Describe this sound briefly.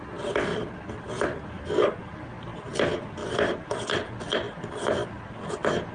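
Kitchen knife cutting on a wooden chopping board. First come quick sharp knocks as garlic cloves are chopped.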